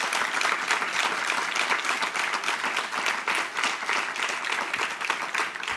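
Audience applauding: many hands clapping steadily, fading out near the end.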